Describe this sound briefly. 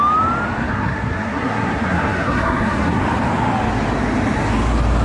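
Fire truck siren wailing over steady road traffic: one long rise and slow fall, with the next rise beginning.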